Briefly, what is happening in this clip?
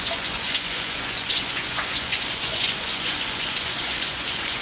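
A heavy downpour of rain: a steady, dense hiss with many separate drops striking close by.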